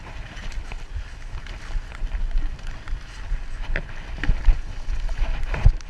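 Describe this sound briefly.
Mountain bike ridden fast down a rough dirt trail.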